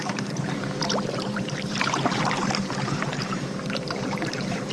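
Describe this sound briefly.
Kayak paddle strokes in still swamp water: the blade dipping and splashing.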